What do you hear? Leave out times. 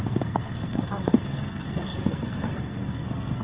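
Horse cantering a show-jumping course.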